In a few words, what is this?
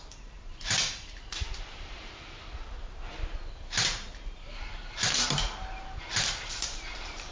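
airsoft rifle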